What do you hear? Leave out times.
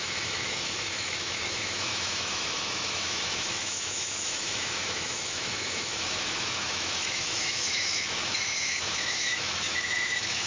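Purpose-built last-making belt sanding machine running steadily, its coarse 24-grit belt grinding away the wood of a shoe last pressed and turned against it. The grinding hiss grows harsher at times as the wood is pushed harder onto the belt.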